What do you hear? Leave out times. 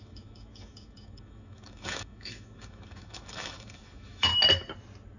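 Light ticking of a small metal whisk in a ceramic pot of beaten egg, a few soft rustling scrapes.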